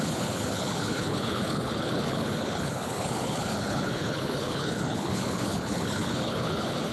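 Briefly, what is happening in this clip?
Propane roofing torch burning with a loud, steady rushing noise as its flame melts the underside of a torch-down roofing membrane roll to fuse it to the roof.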